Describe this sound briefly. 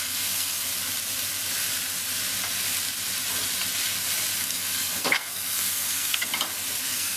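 Corn, onion and ground meat frying in a pan with a steady sizzle, with a few sharp knocks here and there.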